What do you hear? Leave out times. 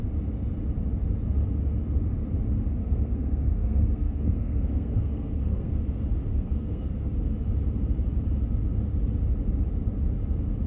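Steady low rumble of a car driving through city traffic: engine and road noise.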